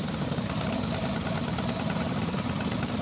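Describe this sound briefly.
Minibike engine running steadily, with little change in level.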